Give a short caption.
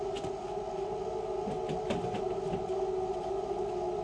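Steady droning hum on a held low tone, with scattered faint clicks.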